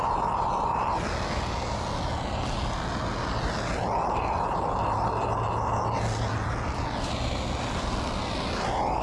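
Handheld gas torch flame hissing in stretches of about two seconds each, burning holes through woven landscape fabric: one burst ending about a second in, another starting around four seconds in, and a third starting near the end.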